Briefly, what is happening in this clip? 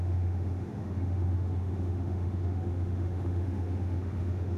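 Steady low drone of a patrol ship's engines and machinery, felt on deck as it runs slowly into harbour.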